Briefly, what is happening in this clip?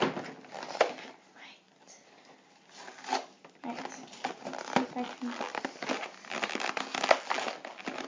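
Plastic and cardboard packaging of a Littlest Pet Shop toy pack being handled, crinkling and crackling irregularly as fingers pick at it to open it.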